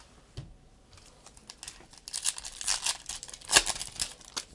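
Foil wrapper of a football trading-card pack being torn open and crinkled in the hands. The crackling starts about two seconds in and peaks with a sharp snap of the tear near the end.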